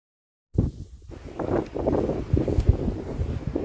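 Silent for under a second, then wind buffeting the microphone, a rough, uneven low rumble.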